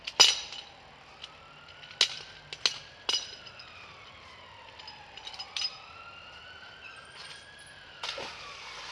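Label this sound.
siren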